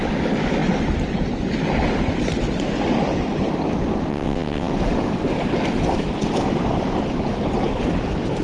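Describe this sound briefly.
Wind buffeting the microphone over small waves washing on a beach.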